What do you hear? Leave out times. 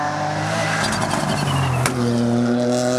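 Competition cars accelerating hard up a hillclimb course, engines revving high and rising in pitch through repeated gear changes.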